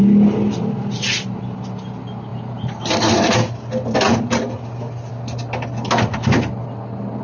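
Plastic egg trays and the incubator's rack knocking and clattering as eggs are set back in, a string of short knocks with the loudest cluster a little after three seconds. Under them runs the steady low hum of the incubator's motor.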